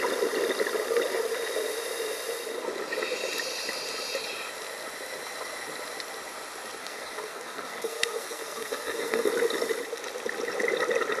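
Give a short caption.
Underwater noise picked up by a compact camera inside its dive housing.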